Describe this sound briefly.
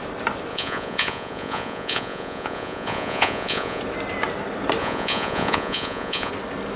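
Shrimp sizzling and bubbling in a thick garlic-butter sauce in a frying pan as the sauce reduces and the shrimp finish cooking. Chopsticks stirring them click sharply and irregularly against the pan.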